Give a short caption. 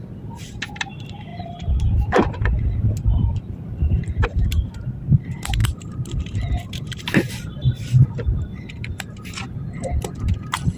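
Lego Technic plastic parts being handled and pressed together: scattered small clicks and knocks of pins, connectors and beams.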